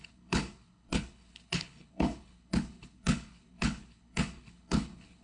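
A metal bar striking the shattered glass screen of an iPhone 7 on a carpeted floor over and over, about a dozen sharp hits at a steady two per second.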